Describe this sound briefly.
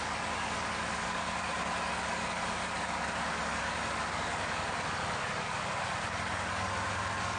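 A 2008 Kawasaki Vulcan 2000 Classic LT's big V-twin fires up and settles into a steady idle.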